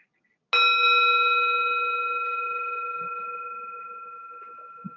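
A handheld singing bowl struck once with a mallet, used as a meditation bell: it rings with several clear, steady tones that fade slowly over the following seconds.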